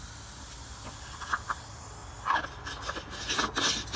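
Cap being handled and screwed onto the supercharger intercooler coolant reservoir: a few light clicks, one sharp click about two and a half seconds in, then a run of scraping and rubbing as the cap threads on.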